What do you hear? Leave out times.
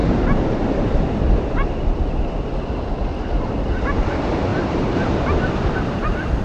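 Ocean surf washing over a rocky beach.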